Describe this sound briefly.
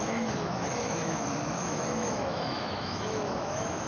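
Radio-controlled Slow Stick X model airplane's motor and propeller whining in flight, the pitch wavering up and down throughout.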